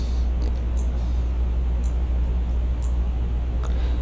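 Computer mouse clicking a few times, about once a second, over a steady low hum.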